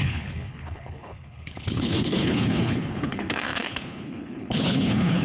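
Aerial firework shells bursting overhead: two heavy booms about three seconds apart, each rolling on for a second or more, with a cluster of sharp cracks between them.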